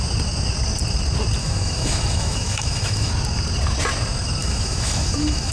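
Insects chirring steadily in the grass, with a few light clinks of a metal spoon against the cooking pot as fish is served, over a low background rumble.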